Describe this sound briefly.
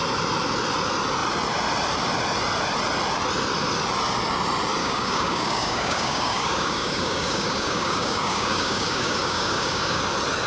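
Hose-fed propane torch burning with a steady blue flame: a continuous loud rushing hiss whose tone shifts slightly as the flame is moved, here heat-shrinking window tint film onto a curved windshield.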